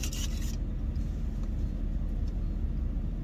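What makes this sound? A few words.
food wrapper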